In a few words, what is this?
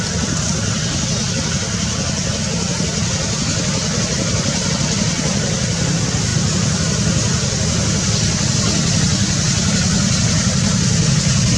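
rumble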